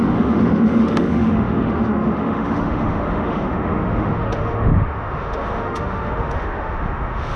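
Steady rumble of nearby road traffic, with a faint engine hum about half a second in and a single brief thump about four and a half seconds in.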